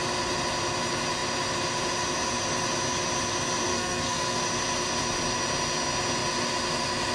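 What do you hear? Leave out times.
Milling machine spindle running steadily, a whine of several steady tones, while a twist drill feeds into an aluminum cylinder.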